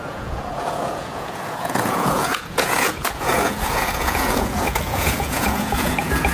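Skateboard wheels rolling on smooth concrete, growing louder partway through, with a few sharp clacks of the board striking the ground about two to three seconds in as flatground tricks are popped and landed.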